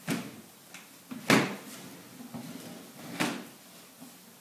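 Hollow plastic knocks and scrapes from a plastic storage box and its snap-on lid as a cat pushes and noses at it, shoving the box along a wooden floor. There are three separate clatters, the loudest about one and a half seconds in.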